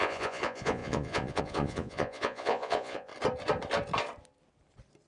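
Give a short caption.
Rust being cleaned off a steel truck frame.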